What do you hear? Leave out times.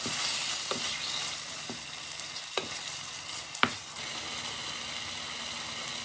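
Meat sizzling in a non-stick frying pan with seasoning sauce as a wooden spoon stirs it, with clicks and scrapes of the spoon against the pan.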